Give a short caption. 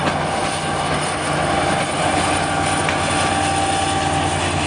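Renfe series 334 diesel-electric locomotive hauling passenger coaches, its engine a low steady hum as it approaches. Later the train runs slowly through station tracks with a steady high squeal from the wheels as the coaches pass.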